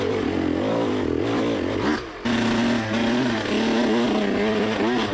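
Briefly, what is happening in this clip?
Yamaha dirt bike engine revving up and down as the rider works the throttle on the trail, with brief dips in revs where the throttle is rolled off.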